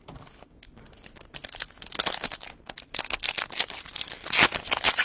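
Plastic wrapper of a 2020-21 Donruss basketball card pack crinkling as it is handled and opened. It is quiet for the first second and a half, then builds to a dense run of crackles, loudest near the end.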